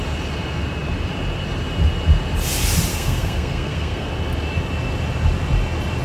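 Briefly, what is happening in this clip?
Transit bus running with a strange engine noise, a steady high whine over a low rumble, heard through a following car.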